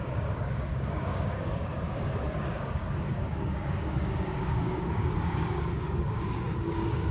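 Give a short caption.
Jet airliner on final approach with landing gear down: steady engine rumble and rushing noise.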